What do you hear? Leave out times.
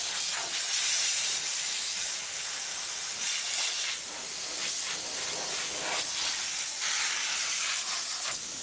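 Dry vapor steam cleaner hissing continuously as it jets superheated, low-moisture steam (about 250°F, 5–10% moisture). The hiss swells and eases, briefly dipping a few times.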